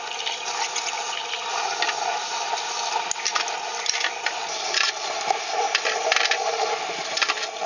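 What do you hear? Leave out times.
Washing up at a stainless steel kitchen sink: a few knocks and clatters of utensils being scrubbed.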